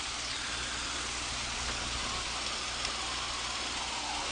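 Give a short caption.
Piper PA-22/20-135 Pacer's 135-horsepower four-cylinder engine and propeller at takeoff power, a steady drone heard inside the cabin during a short-field takeoff from grass.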